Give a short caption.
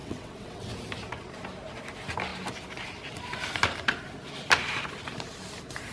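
A sheet of A4 paper being folded by hand: palms rubbing and creasing the folds.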